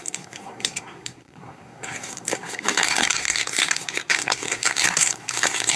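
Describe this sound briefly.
Plastic and foil sweet wrappers crinkling in irregular bursts as packets are picked up and moved around by hand, with short quiet gaps between.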